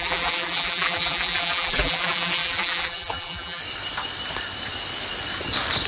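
Steady high-pitched hiss of night insects, with plastic bags rustling as they are handled and hung on a cord, and one sharp knock about one and a half seconds in, the loudest sound.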